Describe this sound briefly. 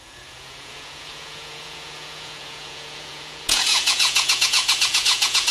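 Toyota RAV4 starter motor cranking the engine: after a low steady hum.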